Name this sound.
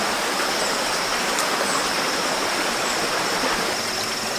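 insects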